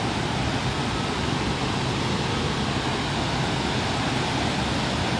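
River rapids rushing over rocks below a waterfall: a steady, even roar of water.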